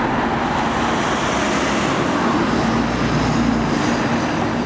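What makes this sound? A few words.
bus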